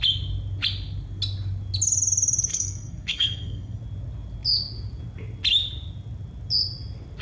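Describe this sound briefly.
Male konin (kolibri ninja) sunbird singing.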